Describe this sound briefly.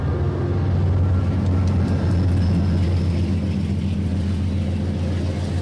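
Bilevel passenger cars of an Amtrak Pacific Surfliner train rolling past at speed: loud, steady noise of steel wheels running on the rails, with a deep rumble underneath.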